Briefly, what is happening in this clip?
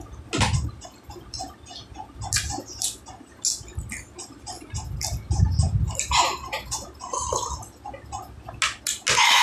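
Close-up chewing of a crisp fried samosa: irregular small crunches and wet mouth clicks.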